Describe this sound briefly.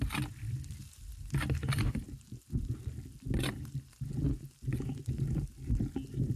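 A spatula stirring and scraping paneer cubes, onion and tomato through freshly added spice powders in a non-stick pan, in quick repeated strokes, with the food sizzling.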